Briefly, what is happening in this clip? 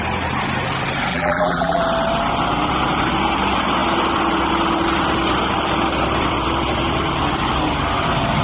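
Farm tractor's diesel engine running steadily under load while pushing soil with a front blade, with a whining tone that wavers in pitch.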